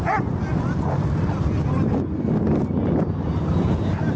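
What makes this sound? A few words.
dog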